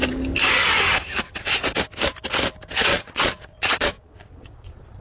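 Milwaukee M12 Fuel cordless impact wrench tightening the lug nuts of a car wheel. One loud burst of hammering comes about half a second in, then a run of short, sharp bursts of impacts that stops about four seconds in.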